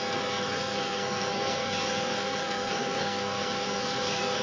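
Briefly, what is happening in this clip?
Steady mechanical whirr with a constant hum, unchanging throughout: a cine film projector running.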